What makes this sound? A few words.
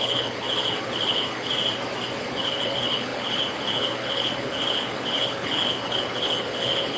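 insect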